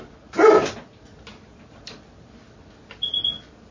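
A dog barking twice in quick succession at the start, two loud, short barks well under a second apart. About three seconds in comes a brief high-pitched squeak.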